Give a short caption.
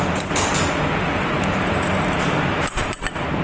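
Steady hum of a kitchen extractor hood fan, with light scrapes and clinks of a metal spoon against a bowl and a muffin tin.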